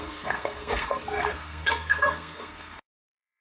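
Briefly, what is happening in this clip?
Metal spatula scraping and clinking against a metal pan as onions, green chillies and tomatoes are stirred while they fry, over a faint steady sizzle.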